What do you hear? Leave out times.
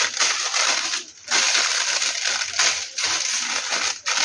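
Plastic snack wrappers crinkling and rustling as they are handled, unfolded and folded: a dense, continuous crackle.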